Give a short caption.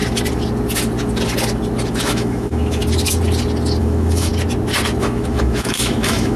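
Soft rustling and light crackling of crisp romaine lettuce leaves and paper towels being handled and laid into a plastic container, over a steady low hum.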